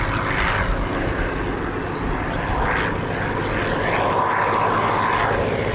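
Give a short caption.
A First World War-era biplane flying overhead.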